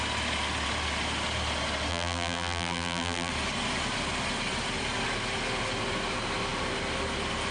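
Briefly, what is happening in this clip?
Yamaha FZ8 Fazer's inline-four engine idling steadily.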